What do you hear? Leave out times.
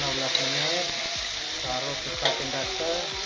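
Beef and spice paste sizzling as it is stir-fried in a wok, with a metal spatula scraping through it and knocking sharply against the pan a few times.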